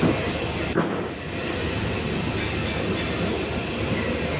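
Stick (SMAW) welding arc crackling and hissing steadily, with one sharp crack about a second in.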